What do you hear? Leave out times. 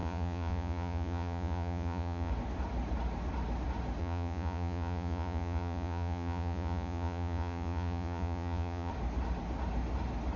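Heritage diesel locomotive engine running with a heavy low rumble.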